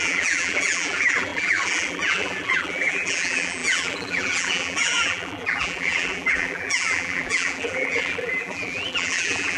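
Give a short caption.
Many small birds chirping and singing at once, a dense run of short, quick calls and pitch glides that goes on without a break.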